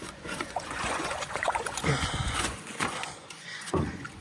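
River water sloshing and trickling as a fence is pulled apart in the stream, with a few short knocks, the sharpest near the end.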